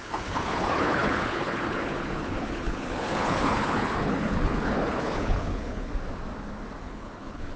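A road vehicle passing close by: a rush of tyre and engine noise that builds, swells twice and fades away over about six seconds.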